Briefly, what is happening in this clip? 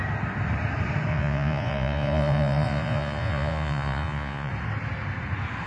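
Road traffic passing on a highway.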